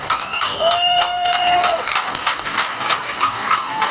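Scattered applause from a rally crowd, irregular individual claps rather than a dense roar. About a quarter-second in, a steady high tone starts, is held for about a second and a half, and then stops.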